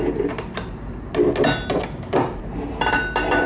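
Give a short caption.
Guillotine paper cutter chopping through printed sheets: many sharp cuts in irregular clusters, each with a brief metallic ring from the blade.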